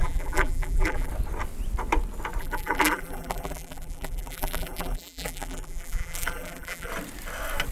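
Scattered clicks and knocks of hands working the fittings of a Sky-Watcher Dobsonian telescope's focuser and eyepiece holder, over a low rumble.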